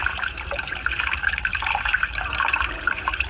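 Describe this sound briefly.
Water spraying and splashing out of a leak in a concrete tank wall around an outlet valve.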